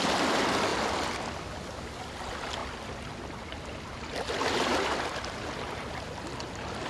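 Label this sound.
sea waves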